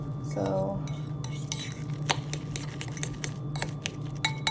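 A metal fork clinking and scraping against a ceramic bowl in repeated quick clicks, stirring riced cauliflower into beaten egg.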